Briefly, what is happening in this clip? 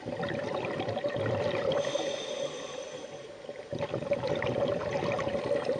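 Scuba diver breathing through a regulator underwater.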